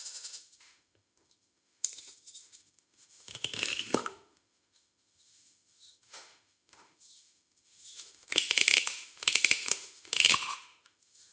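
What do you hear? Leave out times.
Small plastic containers handled and shaken, pouring glitter, sequins and tiny foam beads into a glass dish in a series of short rattling pours.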